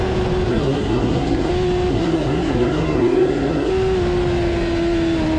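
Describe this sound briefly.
2015 Honda CBR600RR's inline-four engine running at high revs on a track lap, over heavy wind rush.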